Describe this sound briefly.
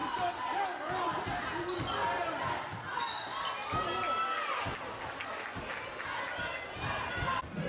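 Basketball dribbled on a hardwood gym floor, its bounces echoing in a large hall over a constant mix of crowd and player voices.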